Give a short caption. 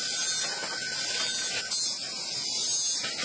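Leaves and twigs rustling and crackling as they are handled and laid on the forest floor, over a loud, high-pitched, pulsing buzz of forest insects.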